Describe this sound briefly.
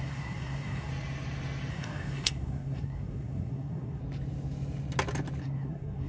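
Steady low hum of an idling car heard inside the cabin.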